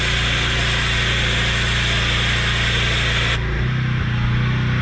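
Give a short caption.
Pressure washer jet spraying onto stone paving slabs: a steady hissing rush of water over the machine's constant hum.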